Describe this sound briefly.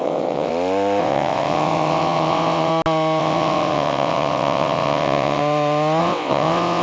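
Ported Stihl 026 two-stroke chainsaw with a 28-inch bar cutting into a big white oak log at high revs. Its engine note dips and climbs back several times as it loads up in the cut and frees again.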